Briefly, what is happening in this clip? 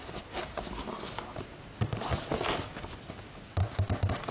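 Cardboard boxes and clear plastic packaging being handled: scattered rustling, scraping and light knocks as items are shifted and a boxed figure is opened.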